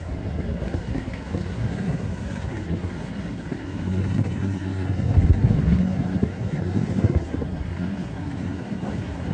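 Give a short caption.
Kubota DC70 Plus combine harvester working while it cuts rice: a steady diesel engine hum together with the noise of the cutter and threshing machinery.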